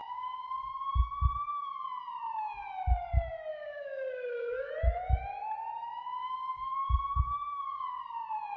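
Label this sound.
siren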